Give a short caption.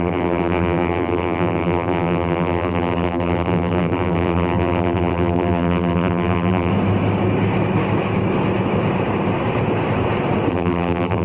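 Steady engine and road noise from inside a car cabin while the car drives downhill behind a motorcycle. Faint engine tones drift slowly up and down in pitch.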